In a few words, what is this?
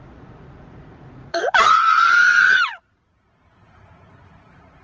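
scream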